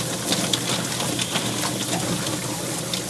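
Drum-type poultry plucker spinning a scalded chicken against its rubber fingers while a hose nozzle sprays water into the drum: a steady rush of spray with irregular slaps and knocks as the bird tumbles and its feathers are stripped.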